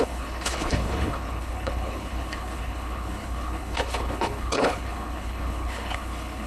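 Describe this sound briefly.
Refrigerator with its door open: a steady low hum, with scattered knocks and clicks as a milk carton is taken from the door shelf.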